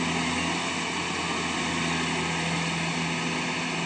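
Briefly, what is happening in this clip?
Tracked rice combine harvester's diesel engine running steadily under load.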